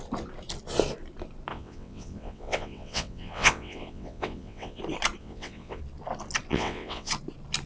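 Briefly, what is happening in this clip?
Close-miked wet chewing and lip-smacking of tender beef shank meat from a bowl of kansi, eaten by hand. There are many short smacks throughout and a few longer, louder ones.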